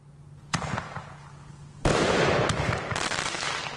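Lesli Scepter Duo roman candles firing: a quiet rising hiss and a single pop, then about two seconds in a loud launch followed by dense crackling of the stars that carries on.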